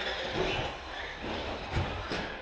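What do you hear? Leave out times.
Electric 1/10-scale short-course RC trucks, among them a Team Associated SC10 with a 5.5-turn brushless motor, running laps: motor whine rising and falling as they accelerate and brake.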